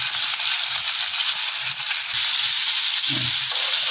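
Freshly added chopped onions frying in hot oil in a pan, a steady sizzle, stirred with a spatula.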